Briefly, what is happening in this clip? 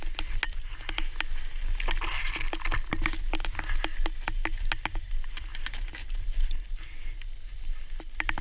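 Mountain bike descending a loose, dry, rocky trail: tyres crunching over dirt and stones, and the bike rattling with frequent sharp clicks and knocks over a steady low rumble.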